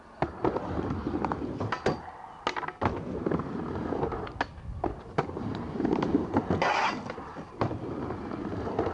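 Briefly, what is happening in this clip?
Skateboard riding a plywood mini ramp: the wheels roll back and forth, broken by repeated sharp clacks and knocks as the board hits the ramp and its coping.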